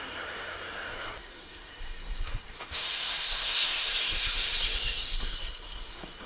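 Fujee Vac HFV-600L chamber vacuum sealer finishing its cycle. The vacuum pump hums steadily and cuts off about a second in, two clicks follow, and then air hisses back into the chamber for about three seconds, fading away.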